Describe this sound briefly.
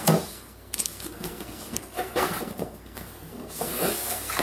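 A cardboard shipping box being opened: a knife scraping and slitting the packing tape, the flaps being pulled open with sharp clicks and scrapes.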